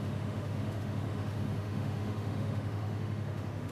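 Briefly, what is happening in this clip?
Gator utility vehicle's engine running steadily while driving.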